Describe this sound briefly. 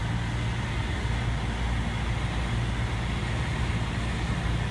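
Cessna 172's piston engine and propeller droning steadily at reduced power on final approach, heard inside the cabin with airflow noise.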